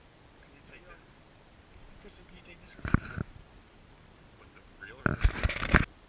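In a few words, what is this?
camera handling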